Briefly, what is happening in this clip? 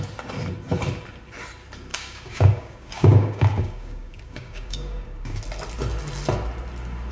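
Cardboard box being handled on a wooden tabletop: a series of knocks and scrapes as it is set down and opened.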